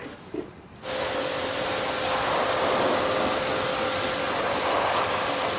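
A pressure washer spraying down a racing bicycle: a steady hiss of spray over a constant motor hum, cutting in abruptly about half a second in.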